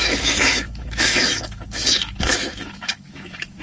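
A man chewing a mouthful of pan-fried steak close to the microphone: crunchy mouth noises in a run of short bursts over the first two and a half seconds, then fading to faint ticks.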